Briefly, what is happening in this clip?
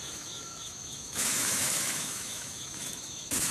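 Someone moving through dense undergrowth and leaf litter.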